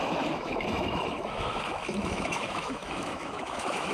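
Water lapping and splashing around an inflatable boat, with a few light knocks; no outboard motor is running.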